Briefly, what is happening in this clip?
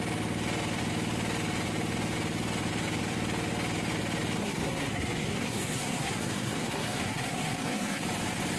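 Large log band saw running steadily while it cuts lengthwise through a softwood log, a continuous machine drone with motor hum under the sawing noise.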